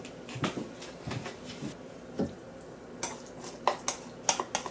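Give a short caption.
Chopsticks clicking and scraping against a stainless steel mixing bowl as a wet mackerel-and-onion salad is tossed, with soft wet mixing sounds.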